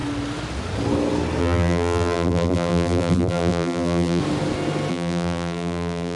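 Motorboat engine of a wooden runabout at speed, its steady note growing louder as the boat passes, then fading as it runs away. Two short, sharp spikes of noise stand out near the middle.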